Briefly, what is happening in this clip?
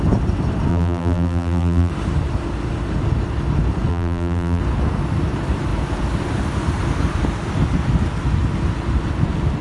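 A vehicle driving along a road, heard from on board: a steady low rumble of road and engine noise with a faint steady hum.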